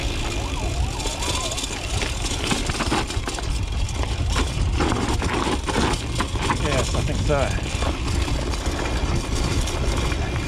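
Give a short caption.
BMX rolling fast down a rocky dirt trail: its tyres crunch over loose stones while the bike rattles and knocks over bumps, under steady wind noise on the handlebar camera's microphone.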